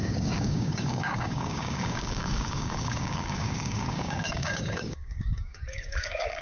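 Remote-canister gas stove burning steadily under a small metal pot of boiling water, with metal lid clinks about a second in and again near the middle. The burner sound cuts off suddenly after about five seconds, and hot water is poured into a metal mug.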